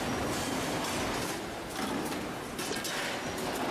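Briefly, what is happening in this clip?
Metalworking factory machinery running.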